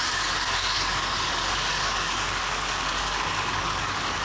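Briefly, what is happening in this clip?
Several 00 gauge model trains running round a layout.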